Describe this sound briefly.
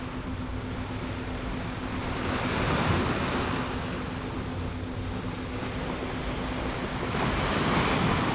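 Ocean surf.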